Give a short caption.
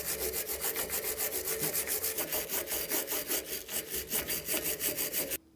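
Hand wire brush scrubbing the steel ring end of a Hazet 630 double ring spanner clamped in a vise.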